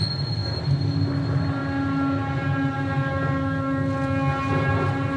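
Runway show soundtrack played over the venue's speakers: a low rumbling drone, a thin high tone that fades after a second or so, and a steady horn-like tone that enters about a second in and holds.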